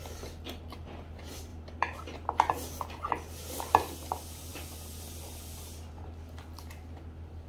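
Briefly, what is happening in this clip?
Someone eating: chewing.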